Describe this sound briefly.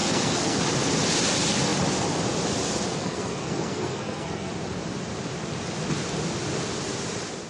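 Ocean surf.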